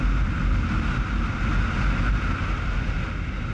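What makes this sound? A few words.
motorcycle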